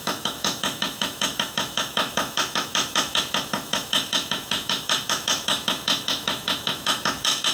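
Light, rapid tapping of a small wooden paddle against a hollow clay sphere, in an even rhythm of about five taps a second. The clay is being paddled to compress it and refine the shape of the joined form.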